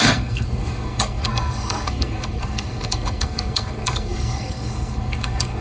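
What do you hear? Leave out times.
Keys tapped on a Logitech computer keyboard as a short password is typed in.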